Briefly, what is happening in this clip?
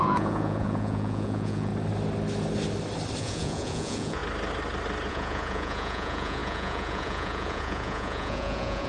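An emergency siren wails.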